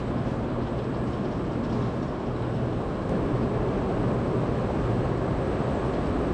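Steady hum and rumble of a station platform beside a standing N700S Shinkansen bullet train, growing a little louder about three seconds in.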